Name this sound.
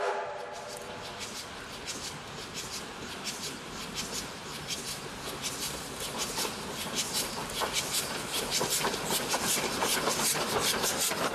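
steam locomotive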